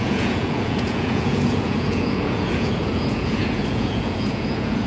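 Footsteps at walking pace, faint and regular about twice a second, over a steady low rumble of city background noise.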